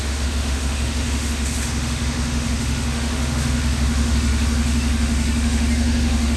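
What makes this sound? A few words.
car engine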